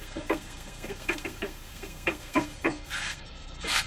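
A cloth rubbed by hand over a waxed, lacquered wooden platter: a quick run of short rubbing strokes, then two longer swishes near the end.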